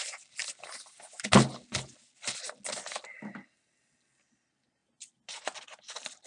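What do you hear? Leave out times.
A mail package being torn open by hand: continuous crinkling, tearing and scraping of packaging.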